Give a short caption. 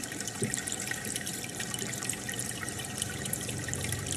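Aquarium water trickling and bubbling steadily, with a dense patter of small drips and splashes.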